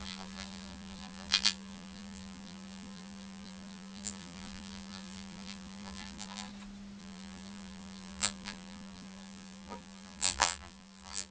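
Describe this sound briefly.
Scattered sharp clicks and knocks, some in quick pairs, as an aerosol can and a rag are handled against the cast-iron body of a milling machine during cleaning, over a steady low hum.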